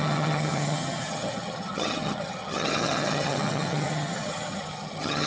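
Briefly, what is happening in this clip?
Caterpillar D6R XW crawler dozer's diesel engine running and repeatedly revving up and down as the machine drives and pivots.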